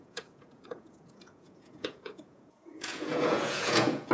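A few light clicks of a screwdriver and screws at a steel drive cage, then about a second of scraping as a 2.5-inch Seagate laptop hard drive is slid out of the cage, ending in a short, louder knock.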